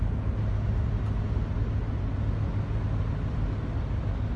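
Steady low engine rumble with a hiss of wind and water as a large container ship passes close by.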